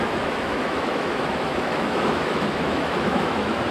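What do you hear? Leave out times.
The Orange River in flood, its fast brown water rushing steadily past the concrete piers of a railway bridge.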